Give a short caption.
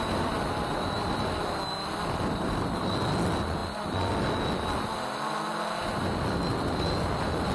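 Loud wind rumble buffeting the microphone of a flying Walkera Voyager 3 quadcopter, under a thin steady high whine from its motors and propellers. The rumble drops away briefly a few times.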